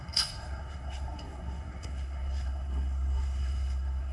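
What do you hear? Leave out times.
Steel bending die and centre piece of a Nargesa CC90 tube bender being removed and stowed.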